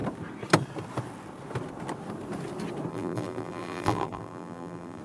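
Car door being unlatched and opened with sharp clicks as a passenger gets out, then a heavier thud about four seconds in.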